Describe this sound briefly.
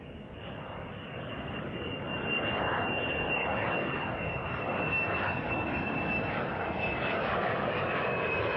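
The twin turbofan engines of a Virgin Australia Boeing 737 at take-off power as it accelerates and climbs away.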